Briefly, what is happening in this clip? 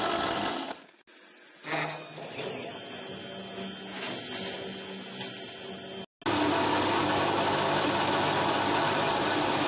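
Milling machine spindle running a small 1.8 mm slot drill through a metal mould plate, with a steady machining noise. It breaks off abruptly several times and is louder.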